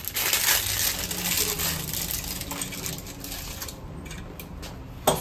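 Bicycle pedals and their plastic packaging being handled on a workbench: crinkly rustling with small metal clinks, then a single sharp knock near the end.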